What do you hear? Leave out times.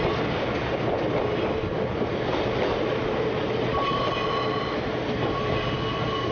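A Kumamoto Electric Railway 5000 series electric railcar running, heard from inside the car.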